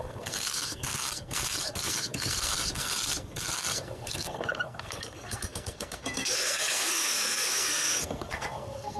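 Dent-puller stud welder (spotter) worked on a sheet-steel car body panel: a rapid run of short, sharp zaps and clicks. About two-thirds in, an angle grinder runs steadily against the panel for a couple of seconds, then cuts in and out.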